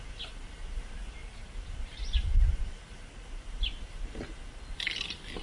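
Birds chirping outdoors in a few short, separate high calls, with scattered faint clicks and a brief low rumble about two and a half seconds in.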